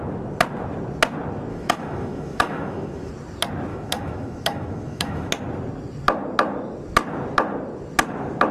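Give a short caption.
Hammer driving a nail into a timber roof beam.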